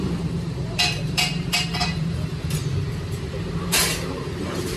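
Pieces of scrap iron clinking against each other as they are handled: three sharp, short metallic clinks about a second in, and a softer one near four seconds, over a steady low hum.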